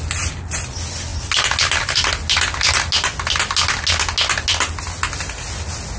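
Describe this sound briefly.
Aerosol can of silver spray lacquer hissing in many short bursts, sprayed onto newspaper as a test spray to check how the paint comes out.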